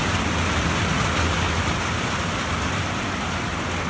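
Heavy rain falling on a tin porch roof, a steady, loud hiss with no let-up.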